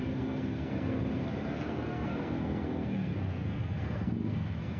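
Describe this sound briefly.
City street traffic of motor scooters and cars passing close by, a steady mix of small engines and tyre noise.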